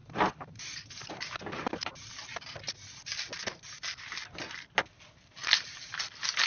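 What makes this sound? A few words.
spray can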